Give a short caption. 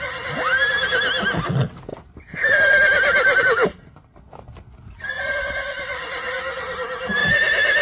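Horse whinnies, one after another with short gaps.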